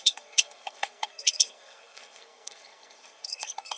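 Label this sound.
drill parts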